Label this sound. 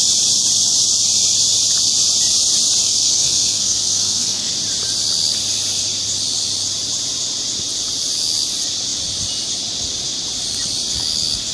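insects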